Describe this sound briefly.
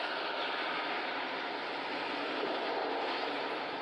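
Street traffic at a wide intersection as a low-floor tram rolls across.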